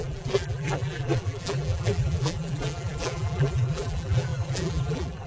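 Boots of a marching column striking the road in step, about two and a half footfalls a second, over a low steady engine rumble.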